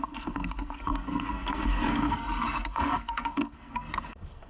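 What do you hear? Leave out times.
A striped bass thrashing in a landing net at the boat's side, water splashing and sloshing.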